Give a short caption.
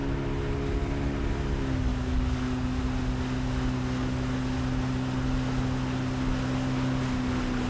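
Small motorboat's engine running steadily under way, with wind and water rushing past the hull.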